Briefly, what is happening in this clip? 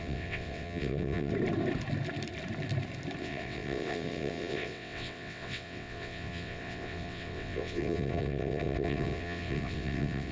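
Underwater sound through a camera housing: a steady faint hiss.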